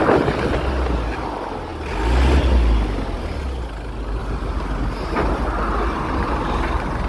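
Road traffic noise: a vehicle passing with a low rumble that swells about one and a half to two and a half seconds in. The sound cuts off abruptly near the end.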